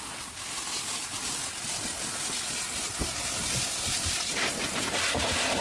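Garden hose spray nozzle spraying water onto the soil of a raised bed: a steady hiss, with a few soft knocks near the end.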